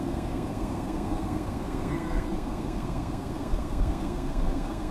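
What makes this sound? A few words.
motorcycle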